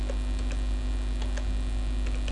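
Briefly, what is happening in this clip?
Computer keyboard keys being typed slowly, a few scattered light clicks, over a steady electrical mains hum.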